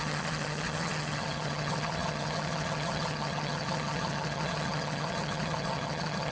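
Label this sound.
truck engine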